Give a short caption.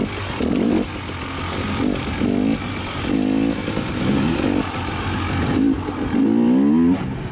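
2019 KTM 300 XC-W TPI's fuel-injected two-stroke single-cylinder engine being ridden hard, revving up and down in short bursts as the throttle is opened and closed, with several quick rising whines as it pulls.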